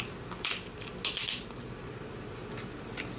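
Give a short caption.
Kitchen utensils clicking and tapping against bowls during hand mixing, in small clusters of sharp clicks separated by quiet stretches.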